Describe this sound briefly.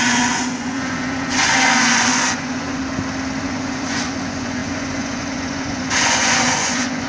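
Tractor-driven fodder chopper running at a steady hum.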